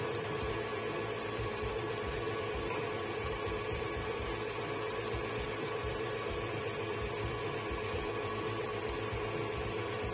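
KitchenAid stand mixer running steadily at medium speed, its wire whisk beating eggs and sugar in the steel bowl until they turn foamy.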